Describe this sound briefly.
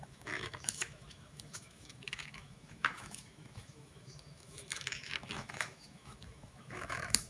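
Pages of a large illustrated book being leafed through and handled: faint, irregular papery rustles and swishes with a few light clicks.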